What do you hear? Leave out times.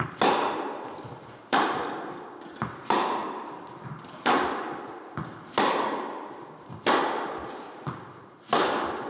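Tennis rally.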